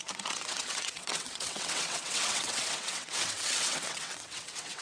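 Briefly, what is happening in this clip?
Crumpled brown packing paper crinkling and rustling without a break as a beagle digs through it with her nose inside a cardboard box.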